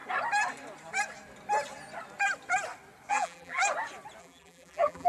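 A dog barking repeatedly in short, high-pitched yips, a dozen or so at an uneven pace, easing off briefly near the end.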